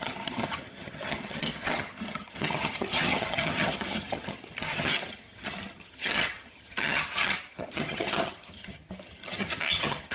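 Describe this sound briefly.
Packaging being handled and opened: irregular rustling and crinkling with many sharp clicks and knocks.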